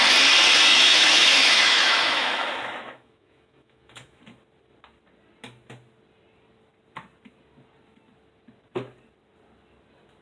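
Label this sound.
blender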